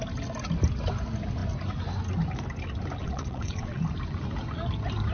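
Water running and trickling steadily in a duck-race water trough.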